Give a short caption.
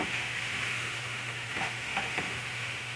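Fried instant noodles and vegetables sizzling in a frying pan while being tossed with two wooden spatulas. The spatulas click and knock against the pan now and then.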